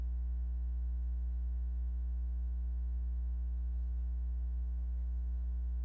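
Steady electrical mains hum: a constant low drone with a ladder of fainter higher overtones, unchanging throughout, with no other sound.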